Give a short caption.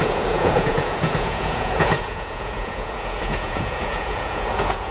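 KiHa 183 series diesel express train passing close by: engines running and wheels clacking over the rail joints.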